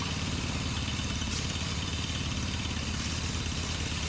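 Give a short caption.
Truck-mounted borewell drilling rig's engine running steadily with a low hum.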